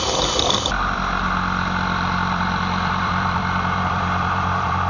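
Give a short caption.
Cordless drill boring a starter hole through plywood in short stop-start bursts.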